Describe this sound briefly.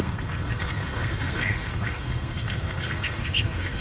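Steady high-pitched chorus of insects in a tropical garden, with short bird chirps scattered over it and a low rumble underneath.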